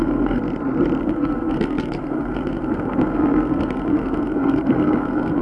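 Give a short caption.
Steady road rumble and wind noise on a camera riding along with a bicycle over pavement.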